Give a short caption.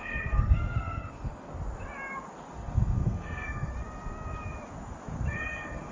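Domestic cat meowing repeatedly, about five calls, some short and some drawn out, with low rumbling noise on the microphone in between.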